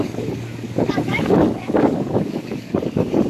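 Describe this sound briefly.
Wind buffeting the microphone aboard a small open passenger boat under way, over the low steady hum of its motor.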